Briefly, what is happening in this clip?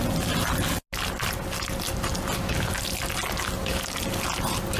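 Wet squelching with irregular small clicks as gloved hands squeeze and toss chicken thigh pieces in an oily lemongrass marinade in a glass bowl.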